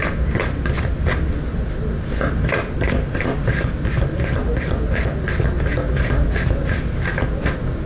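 A deck of tarot cards being shuffled by hand off-picture: faint, irregular light clicks and snaps of card against card.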